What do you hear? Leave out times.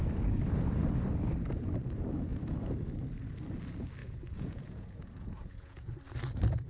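Wind buffeting the action-camera microphone over the rumble and rattle of a mountain bike rolling downhill on a rough dirt trail.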